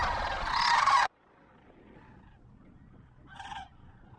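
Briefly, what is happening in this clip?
A large flock of sandhill cranes calling, many rolling, rattling bugles overlapping into a continuous chorus.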